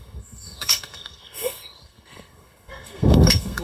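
A single sharp click about a second in, a putter striking a mini-golf ball. Near the end comes a loud, low rumble followed by another sharp click.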